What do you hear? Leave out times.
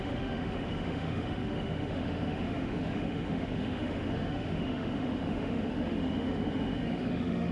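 Fendt 924 Vario's six-cylinder diesel engine running steadily at about 1750 rpm, heard from inside the cab, under load while pulling a deep soil loosener.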